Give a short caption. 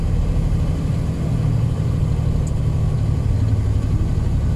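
Magirus Deutz 170D11 truck's air-cooled diesel engine running steadily under way, heard from inside the cab as a low, even drone.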